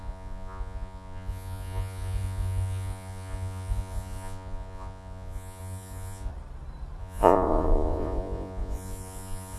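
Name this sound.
spray can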